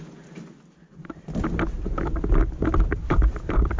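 Hurried footsteps on gravel and rubble from a body-worn camera, with gear rattling and the microphone jolted by each stride. They start about one and a half seconds in as heavy thumps, roughly two a second, mixed with scattered clicks.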